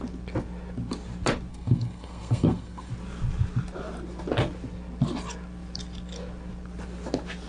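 Shock cord and fabric chute protector being pulled and handled: soft rustling of cord and cloth with a few separate light knocks, the loudest a little under three seconds in.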